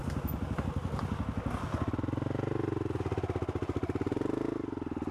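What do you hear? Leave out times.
Honda CRF 250F's single-cylinder four-stroke engine running under the rider, its revs rising and falling with the throttle as the bike picks through a tight, rutted trail.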